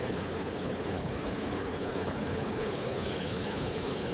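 Steady, loud rushing noise of running workshop machinery, turning a little hissier about three seconds in, where a thin high whistle joins it.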